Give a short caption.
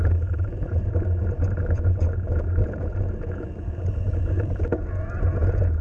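Mountain bike ridden fast down a dirt trail: a steady low rumble of wind buffeting the camera microphone, with frequent small clicks and rattles from the bike as it goes over bumps.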